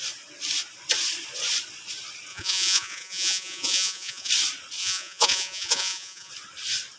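Dry vermicelli being stirred with a spatula as it roasts in hot oil in a pan: scraping, rustling strokes about twice a second, with the oil sizzling.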